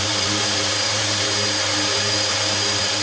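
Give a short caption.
Electric random orbital sander with dust extraction running steadily, sanding primer on a car body panel with fine abrasive mesh.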